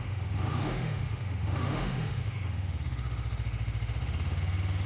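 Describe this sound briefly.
Suzuki GSR250's 248 cc parallel-twin engine running through a WR'S slip-on muffler.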